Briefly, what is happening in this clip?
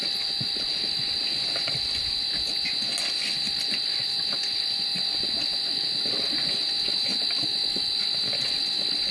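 Lions feeding on a warthog carcass: irregular low crunching and tearing over a steady high insect drone.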